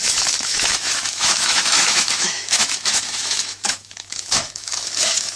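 Clear plastic bag crinkling and rustling against a paper mailing envelope as it is pulled out and handled, dense at first, then quieter with two sharp crackles near the end.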